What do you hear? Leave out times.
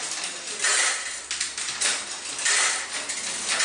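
Handling noise at a front-loading laundrette washing machine.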